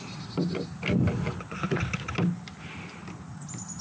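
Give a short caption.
Hand screwdriver driving screws into the plastic housing of a keyless RV lock handle on a cargo door, with scattered clicks and light knocks of the tool and hardware.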